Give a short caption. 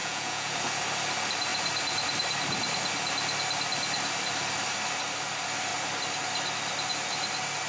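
Heavy-duty corded drill with spade and side handles running under load, boring into a metal part held in a vise: a steady motor drone and grinding with a thin high whine that comes and goes.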